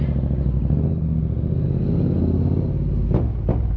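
Yamaha MT-07's parallel-twin engine running at low speed, its pitch rising and falling a little as the throttle is worked. Two sharp knocks come near the end.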